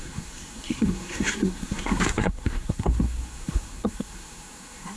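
Handling noise from a handheld camera as it is carried around: irregular knocks, scrapes and rustles over a low rumble, growing quieter near the end.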